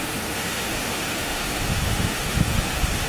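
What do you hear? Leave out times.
Water of a small waterfall pouring over stepped rock ledges into a shallow pool: a steady, full rush of falling and splashing water.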